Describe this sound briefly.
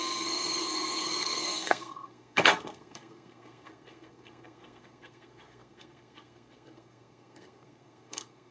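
Sewing machine motor (AlphaSew NA35) running the bobbin winder.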